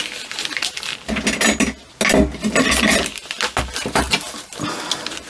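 Hands handling the papers of a handmade junk journal: paper rustling with many light clicks and clinks as a tucked paper pocket is worked open.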